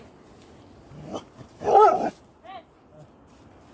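A dog barking three times, the middle bark, about two seconds in, much the loudest and longest.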